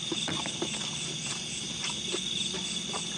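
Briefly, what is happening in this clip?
Insects chirring in one steady high tone, with scattered small clicks and crackles as people eat, over a faint low hum.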